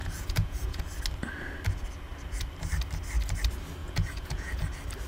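Stylus drawing on a graphics tablet: light scratching strokes and small taps of the pen tip, faint and irregular.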